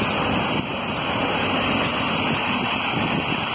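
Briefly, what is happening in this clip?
Fire hose nozzles spraying water in a steady rushing hiss, alongside a burning hydrocarbon fire.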